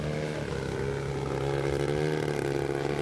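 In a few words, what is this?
model airplane engine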